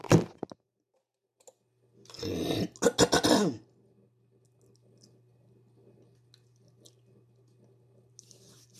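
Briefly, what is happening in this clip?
Phone microphone handled and rubbed while the camera is being set up.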